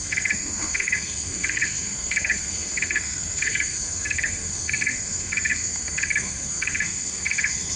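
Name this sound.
insects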